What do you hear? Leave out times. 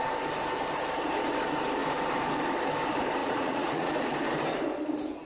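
Richpeace four-head automatic template sewing machine running: a steady whirring drone with a thin high whine.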